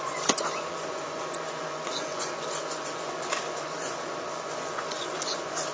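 Light clicks of a spoon against a bowl during eating, with one sharper clink about half a second in, over a steady hum.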